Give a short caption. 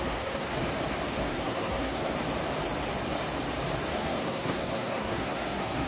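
Waterfall and mountain stream rushing steadily, with a constant high hiss above the water noise.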